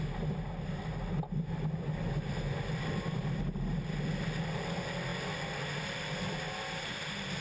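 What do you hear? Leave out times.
2011 Subaru WRX's turbocharged flat-four engine running hard while driving fast over gravel, with road and wind noise over it. The sound is loud and steady.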